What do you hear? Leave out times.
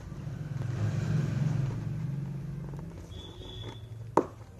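Cardboard shipping box and its packaging being handled and opened by hand: scattered taps, knocks and scrapes.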